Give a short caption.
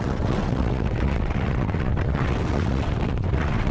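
Loud, steady wind buffeting the microphone, with water rushing along the hulls of a Tornado racing catamaran sailing fast.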